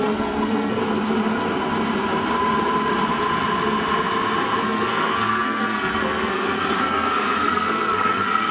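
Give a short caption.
Industrial centrifugal fan and its electric drive motor running under test: a loud, steady rush of air and machine hum.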